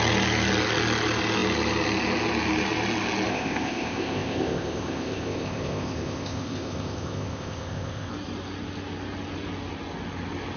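Several Bandolero race cars running at speed around the oval. Their engines make a steady, layered drone that slowly grows fainter.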